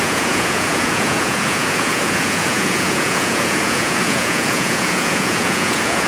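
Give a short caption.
Fountain jets splashing into the basin: a steady rush of falling water.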